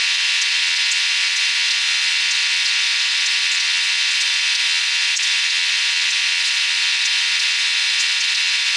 Atkočiškės, Lithuania, electromagnetic cars
electromagnetic listening device Priezor at the road. listening to the cars passing by. I have used eq on this recording slightly removing hum from near power line
3 May